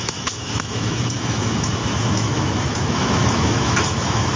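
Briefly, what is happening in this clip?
Passenger coaches of a departing train rolling past on the track, a steady rumble with the wheels clicking and knocking over the rails many times.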